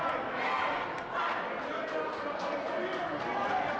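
Crowd chatter in a high school gymnasium: many spectators and players talking and calling out at once, with no single voice standing out.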